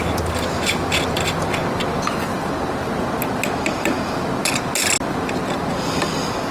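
Sharp metal clicks and clinks of a handwheel being fitted onto an Atlas lathe's cross-slide feed screw. There is a quick cluster of clicks at the start, then single taps and clinks at irregular intervals.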